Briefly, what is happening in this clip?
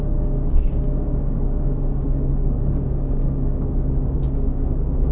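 Engine of the recording vehicle heard from inside the cab.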